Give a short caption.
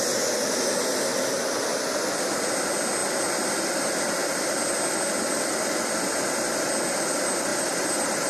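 Small turboshaft gas turbine of a PST Jets turbine power generator running steadily at speed: a loud, even jet roar with a thin, steady high-pitched whine over it.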